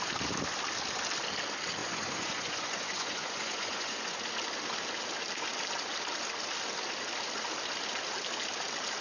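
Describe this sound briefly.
Fast-flowing stream rushing over rocks, a steady hiss of running water.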